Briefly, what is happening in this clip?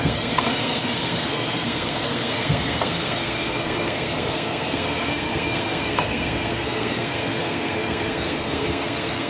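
Ridgid 10-gallon stainless steel wet/dry shop vac running steadily while its hose tool sucks along carpeted stair treads, with a few light knocks of the tool on the steps.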